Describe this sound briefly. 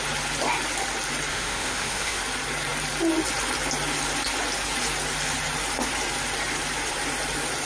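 Vegetable manchurian balls deep-frying in medium-hot oil: a steady sizzling hiss.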